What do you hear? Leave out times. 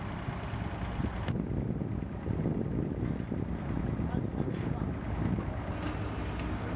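Heavy machinery engines running with a steady low hum, with people's voices underneath; the sound changes abruptly several times.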